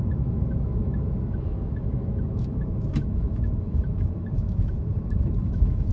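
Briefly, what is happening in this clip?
Car cabin noise while driving.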